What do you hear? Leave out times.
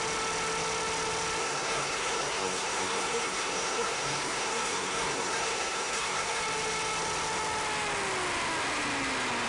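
Align T-Rex 500 electric RC helicopter's motor and rotors running loudly with a steady whine, heard from its onboard camera.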